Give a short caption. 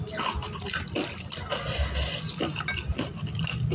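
Close-miked eating sounds: a bare hand squishing and mixing rice with dal and vegetable curry on a steel plate, with chewing and many small sharp clicks throughout.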